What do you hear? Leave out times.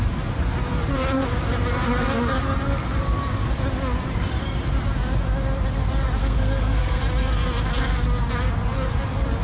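Bees buzzing faintly, a wavering hum that comes and goes, over a low background rumble.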